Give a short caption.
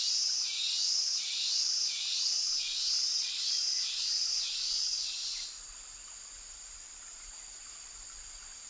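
Forest insects shrilling steadily at a high pitch.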